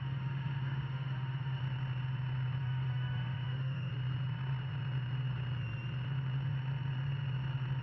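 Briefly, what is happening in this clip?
MikroKopter QuadroKopter's four brushless electric motors and propellers humming steadily in flight, heard from the onboard camera, with a high whine over a strong low hum.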